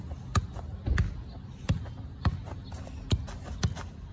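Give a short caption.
Soccer ball being juggled.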